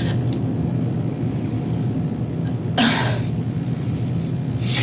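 A woman crying: three short, sharp sobbing breaths or sniffs, one at the start, one about three seconds in and one near the end, over a steady low hum from the old interview-room recording.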